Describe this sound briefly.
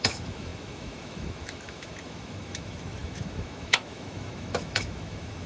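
Sharp clinks and clicks of food and utensils against a metal bowl as food is poured in and worked by hand, about eight of them scattered through, over a steady low rumble.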